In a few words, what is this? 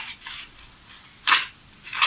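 sandpaper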